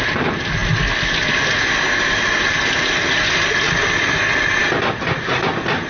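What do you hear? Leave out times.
Tap water running into a utility sink as a sandblasted cast brake master cylinder is rinsed under it to flush out the blasting sand.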